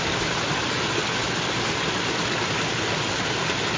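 Water from a small rock waterfall in a pond stream, rushing and splashing steadily over stones.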